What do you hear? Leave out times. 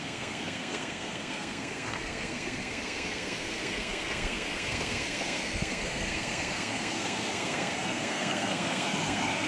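Shallow mountain stream rushing over stones: a steady water hiss that grows louder through the first two-thirds.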